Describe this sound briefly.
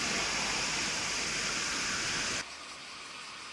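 Cicadas buzzing in a dense, steady chorus, high-pitched and hissy.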